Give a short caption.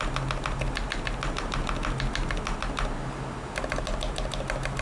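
Typing on a NINJA87 Alu XO aluminium tenkeyless mechanical keyboard with Healios v2 silent linear switches, lubed with 205g0 and TX-filmed, and lubed stabilizers.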